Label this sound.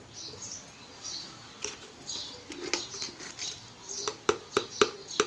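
utensils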